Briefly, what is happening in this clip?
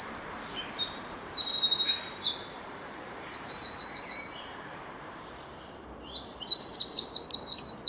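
Wren singing.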